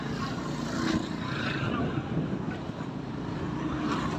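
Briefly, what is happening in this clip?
Steady road traffic noise heard while riding along a busy city road: engines and tyres.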